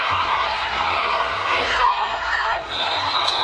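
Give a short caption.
Football crowd cheering and shouting during a play, many voices yelling over one another.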